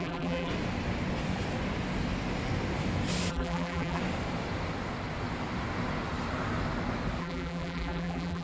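Street traffic: a steady rumble of engines and tyres on a city avenue, with one short, sharp hiss about three seconds in.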